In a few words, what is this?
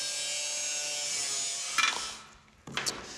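angle grinder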